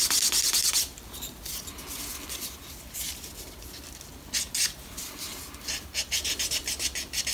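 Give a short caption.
Pine slicking stick rubbed rapidly back and forth along the edge of a leather strap, burnishing it so the fibres mat down slick and shiny.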